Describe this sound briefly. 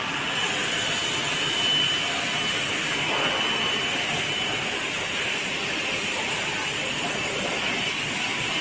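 Fiber laser pipe-cutting machine at work: a steady hiss at the cutting head, with a faint high whistle that comes and goes.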